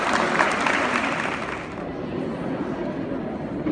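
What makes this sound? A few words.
breaking tiles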